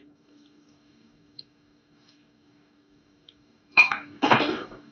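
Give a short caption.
Dog eating dry cereal from a bowl: faint scattered clicks and crunches.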